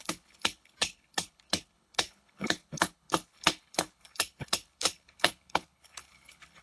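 Rapid, regular strikes of a tool on wood, about three a second, stopping about five and a half seconds in.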